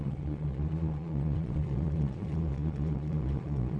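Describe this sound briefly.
Steady in-cabin drone of a 1977 Honda Civic CVCC's four-cylinder engine, running at low road speed mixed with tyre and road noise, heard from inside the car.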